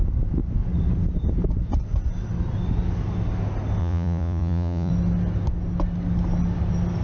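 A train passing close by: a steady low engine hum under the noise of the wheels on the rails, with a few sharp clicks.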